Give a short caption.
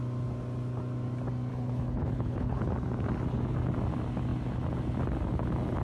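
Motorboat engine running under way.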